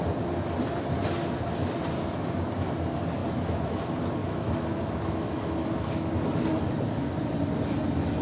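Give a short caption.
Inside a moving city bus: a steady engine drone with road noise and cabin rattle.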